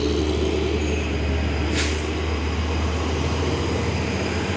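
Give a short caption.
Heavy diesel trucks running close by.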